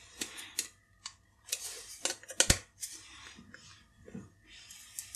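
Open pair of scissors used as a turning tool on a stiff screw-in plastic articulation of a 3D-printed focus platform: scattered small clicks and brief scrapes of the metal blade on plastic, with one sharper click about two and a half seconds in.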